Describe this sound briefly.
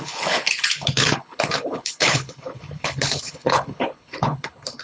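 Foil hockey-card packs from a 2016-17 Upper Deck Fleer Showcase box crinkling and rustling as they are handled, pulled from the box and stacked.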